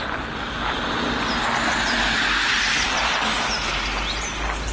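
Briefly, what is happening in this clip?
Small birds chirping over and over, with short quick downward-sweeping calls, over a steady background of road traffic. Cars pass now and then.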